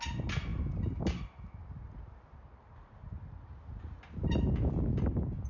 Soundscapes > Urban
windy loose gate
This is a recording of the metal gate of a scrapyard creaking and clattering in high wind. Recorded with an iPhone, this is especially windy due to the, well, wind. No EQ applied.
field-recording, found, ambient, external